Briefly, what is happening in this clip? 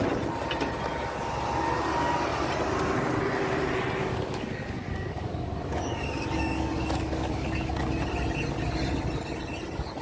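Steady engine and road noise of a vehicle travelling along a rough unpaved dirt road.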